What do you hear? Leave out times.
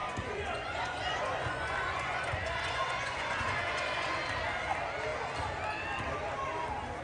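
Gym crowd voices and shouts during a basketball game.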